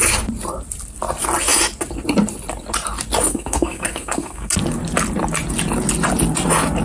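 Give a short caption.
Close-up chewing and biting of sunny-side-up fried eggs.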